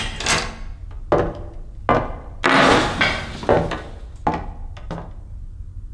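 A run of short knocks and clicks, about eight in all, as car keys are handled and set down on a wooden tabletop. The loudest is a clatter with a brief metallic jangle about two and a half seconds in.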